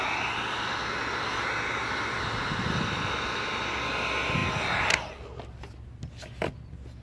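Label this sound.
heat gun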